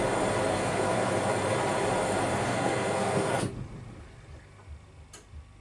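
AEG Lavamat Protex L72475FL washing machine taking in water: a steady rushing hiss of water filling the machine, which cuts off suddenly about three and a half seconds in. A quiet pause follows, with a single click near the end.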